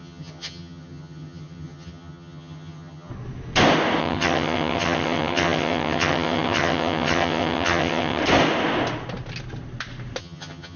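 A Glock pistol fires about nine shots at a steady pace, just under two a second, each shot echoing around an indoor range. Light clicks of the pistol being handled follow, and there is one more sharp bang right at the end.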